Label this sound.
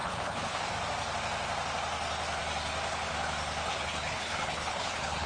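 motorcycle engine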